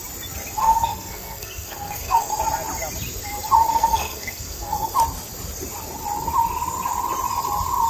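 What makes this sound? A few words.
animal calls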